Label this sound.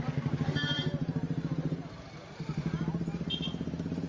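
motorcycle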